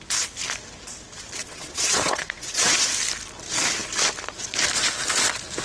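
Footsteps crunching through dead leaves and twigs on a woodland path: an uneven series of rustling crunches.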